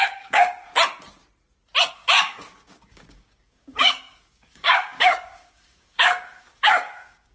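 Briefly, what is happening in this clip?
A young puppy barking at its own reflection in a mirror.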